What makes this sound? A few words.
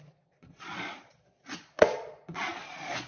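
drywall knife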